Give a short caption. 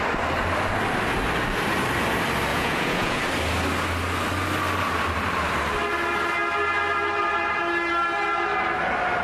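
Steady city street traffic noise.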